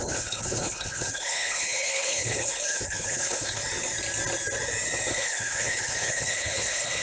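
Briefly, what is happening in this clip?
Electric mixer beating cake batter, its motor running steadily with a whine that rises and falls slightly in pitch.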